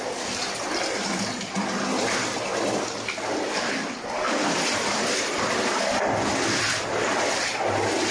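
Splashing and sloshing of water as people wade through it, swelling with each step roughly once a second.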